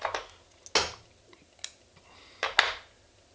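Handling noises as vinyl D-rib is pulled off a clear plastic spool and cut with scissors: about five short scuffing and clicking sounds, one sharp click near the middle.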